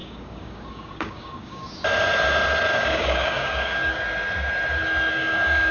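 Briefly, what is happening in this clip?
A single sharp click.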